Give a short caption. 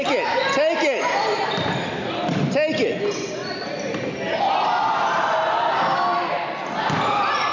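Basketball being dribbled on a hardwood gym floor during play, under a steady din of spectators' and players' voices and shouts, echoing in a large gymnasium.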